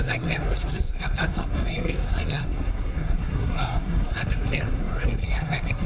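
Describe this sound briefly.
Steady road and engine rumble inside a car cabin at freeway speed, with a voice talking over it.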